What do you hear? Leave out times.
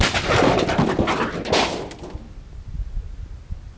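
An explosive charge blowing apart a microwave oven.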